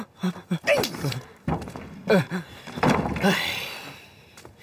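Short bits of voice, with no clear words, and two dull thumps about a second and a half apart.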